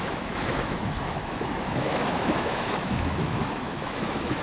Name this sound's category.
Soundscapes > Nature